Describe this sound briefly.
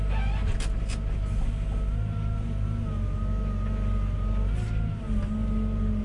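Volvo EWR150E wheeled excavator working.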